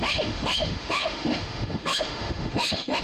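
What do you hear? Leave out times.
Small chihuahua barking.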